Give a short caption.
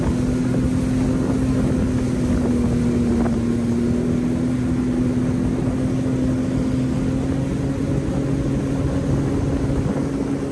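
Jet ski engine running at a steady cruising speed.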